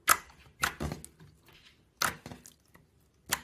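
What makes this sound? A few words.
slime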